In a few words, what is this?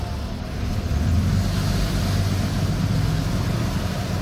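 diesel engine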